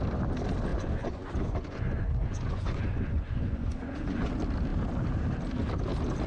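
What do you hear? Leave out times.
Wind buffeting the microphone over the steady rumble of a mountain bike riding a dirt trail at speed, with frequent rattles and knocks from the bike over rough ground.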